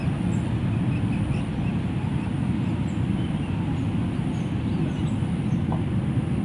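Steady low rumble of road traffic, with scattered faint bird chirps.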